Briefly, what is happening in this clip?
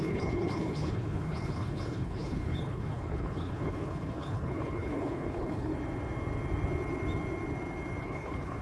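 Distant jet airliner climbing away, a steady low rumble of its engines.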